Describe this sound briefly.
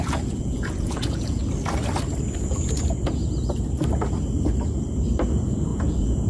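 Outdoor ambience: a steady low rumble of wind or water noise, insects droning at steady high pitches, and scattered faint clicks and taps.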